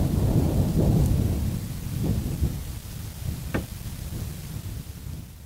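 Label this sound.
microphone rumble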